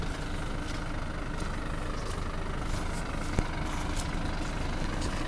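Diesel engine of a livestock transport truck idling: a steady low hum. A brief low thump comes right at the start.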